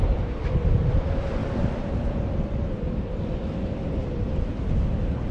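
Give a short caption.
Gusty wind buffeting the microphone, with choppy water moving along the rocks beneath.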